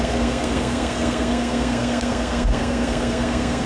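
A steady low machine hum with fan-like noise. A small sharp click comes about two seconds in, then a soft low thump.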